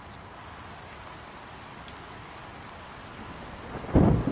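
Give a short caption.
Steady rain falling, with scattered sharp drop ticks.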